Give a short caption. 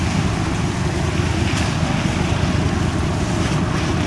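Steady low drone of tugboat engines, with wind buffeting the microphone and the wash of water in soft swells.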